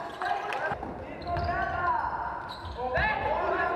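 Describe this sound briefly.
Live basketball game sound in a large gym hall: a basketball bouncing on the court, scattered sharp knocks, and players shouting and calling out throughout.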